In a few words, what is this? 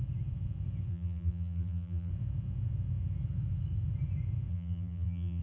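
oystercatcher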